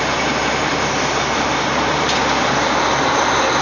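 JR Hokkaido KiHa 40 diesel railcar engines running at idle, a steady low drone, as one car creeps up to couple with the other.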